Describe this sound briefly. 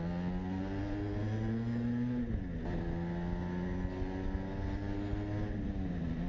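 Tuned two-stroke Vespa racing scooter engine under way, its pitch climbing as it accelerates and dropping abruptly at each gear change, several times over.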